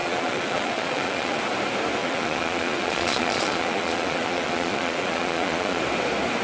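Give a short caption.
Steady cabin noise inside a moving Proterra ZX5 battery-electric bus, with a faint high whine over the road noise.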